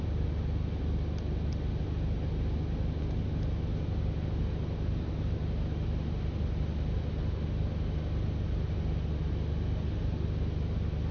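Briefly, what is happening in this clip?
Volvo B5LH hybrid double-decker bus's diesel engine idling steadily while the bus stands still, heard from inside the upper deck as a low, even hum.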